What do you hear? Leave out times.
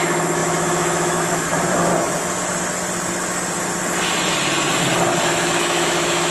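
Vertical milling machine cutting the bore of a large metal die ring.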